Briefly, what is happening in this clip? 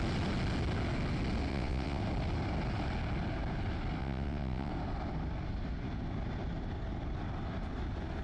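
Boeing 787-8's GEnx-1B jet engines at takeoff thrust: a loud, steady roar that slowly fades and grows duller as the airliner rolls away down the runway.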